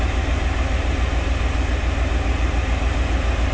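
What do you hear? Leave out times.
Diesel locomotive engine running steadily with a heavy low rumble.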